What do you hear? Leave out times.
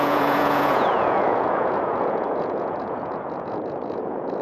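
Electric motor and pusher propeller of a Bixler v1.1 foam RC plane, heard from on board, running loud at a steady high pitch under constant throttle.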